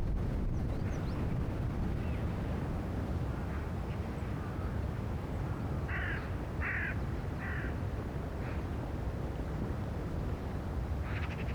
Soundscapes > Nature
Volga River
birds, field-recording, nature, river, Volga